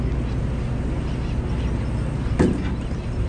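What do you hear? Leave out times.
Steady low drone of a party fishing boat's engine.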